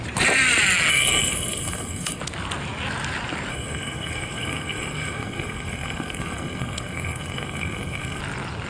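A fishing cast: for about a second the rod swishes and line whirs off the reel. A single sharp reel click follows. Then comes a faint, steady, lightly ticking reel crank through a fast retrieve.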